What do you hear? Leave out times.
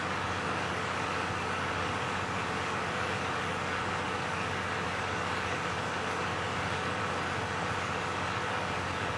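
KiHa 181 series diesel railcar's DML30HSC V12 diesel engines idling steadily at a standstill, a constant low engine note with a steady high-pitched tone above it.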